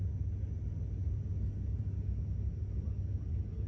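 Steady low drone of an ATR 72-600's Pratt & Whitney PW127M turboprop engines and propellers, heard inside the passenger cabin in flight.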